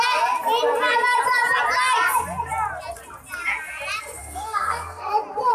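Young children's voices speaking into a microphone, louder in the first half and quieter with pauses later.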